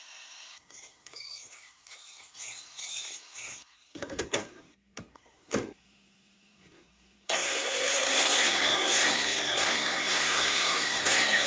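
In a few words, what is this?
RC truck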